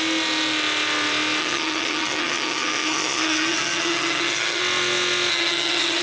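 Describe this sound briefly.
A John Deere pulling tractor's engine running hard under load.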